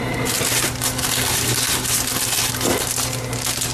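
Crinkly rustling handling noise in a few short spells, over a steady low electrical hum.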